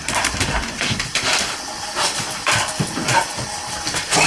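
A dog scrabbling inside a bathtub: a scatter of claw clicks, taps and knocks against the tub, with a louder knock a little past halfway and a louder scuffle near the end.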